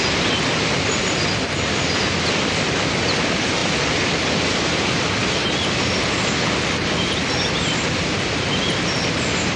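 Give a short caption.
Waterfall and river cascade: a steady, loud rush of water.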